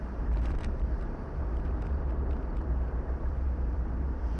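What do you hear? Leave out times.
Steady road and engine rumble of a car driving on a wet highway, heard from inside the car through a dashcam.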